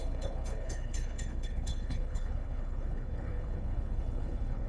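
Railroad crossing bell ringing rapidly, about five strikes a second, over a low steady rumble; the bell fades out about two and a half seconds in.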